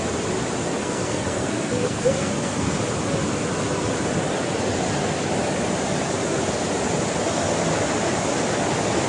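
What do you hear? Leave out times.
Steady rush of stream water pouring over rocks at a small waterfall.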